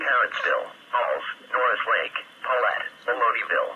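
Speech only: an automated weather-radio voice reading a severe thunderstorm warning's list of towns, heard thin and narrow as through a radio speaker.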